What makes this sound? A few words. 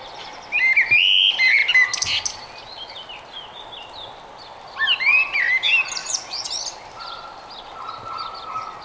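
songbird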